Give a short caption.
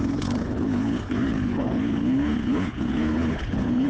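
Enduro dirt bike engine under hard riding, revving up and down as the throttle is worked over rough rocky ground.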